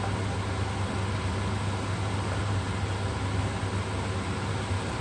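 Steady low mechanical hum with an even hiss, over a pan of pork ribs and lotus root simmering as it is stirred with a wooden spatula.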